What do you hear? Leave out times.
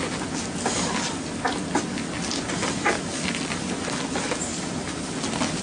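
A litter of 17-day-old puppies nursing: faint scattered suckling clicks and smacks, with a few thin, high squeaks.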